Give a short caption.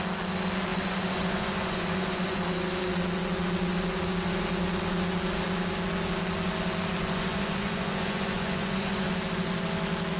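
DJI F550 hexacopter's brushless motors and propellers droning steadily in flight, heard from the camera on board.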